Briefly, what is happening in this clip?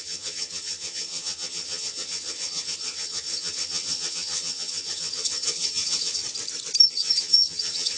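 Hand-drill fire-making: a wooden spindle twirled between the palms grinds in a goldenrod gall hearth with a scratchy rubbing sound. It comes in two short runs.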